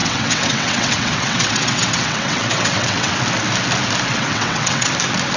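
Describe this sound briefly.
Model railway diesel locomotive hauling a long train of mail vans, with a steady low motor hum and a rapid patter of wheels clicking over the track and rail joints.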